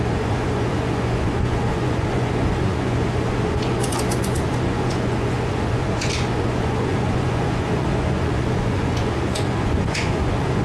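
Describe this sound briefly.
Socket ratchet clicking in short strokes as a partly assembled engine is turned over by hand, with a couple of sharper knocks, over a steady low hum.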